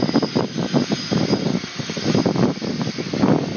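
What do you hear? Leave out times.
Freight train wagons rolling slowly past, with a thin, high wheel squeal that comes and goes over a steady rumble.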